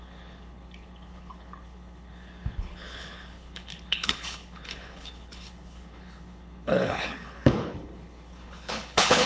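Glass bottle and drinking glass being handled: a few light clinks of glass early on, a brief scraping rustle about six and a half seconds in with a sharp click right after it as the bottle is closed, then a cluster of knocks as things are set down near the end. A steady low electrical hum runs underneath.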